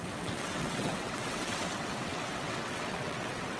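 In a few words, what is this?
ocean waves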